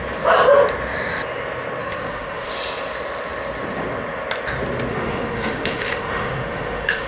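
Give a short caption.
Metal kitchen tongs clicking as tomato rings are picked up and set into a stainless-steel pan.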